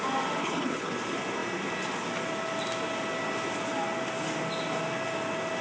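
Steady machine hum with faint steady whining tones, one of them coming in about two seconds in.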